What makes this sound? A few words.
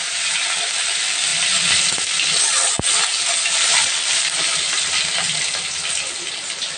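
frying oil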